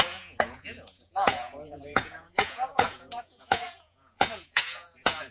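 A butcher's large knife chopping beef on a wooden log chopping block: about a dozen sharp chops, roughly two a second and unevenly spaced.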